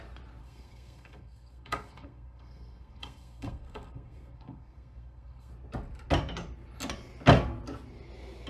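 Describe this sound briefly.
Light clicks and knocks of brass cartridges and a reloading press being handled.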